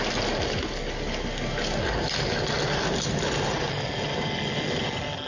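Hornby 00-gauge model train running over a set of points: a steady mechanical rattle of the wagons rolling, broken by sharp wheel clicks as they cross the rail gaps, the loudest about two and three seconds in.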